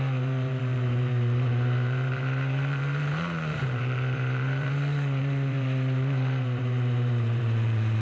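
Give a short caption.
Mini motorcycle engine running hard at high revs. Its pitch drops and jumps several times as the rider shifts and brakes.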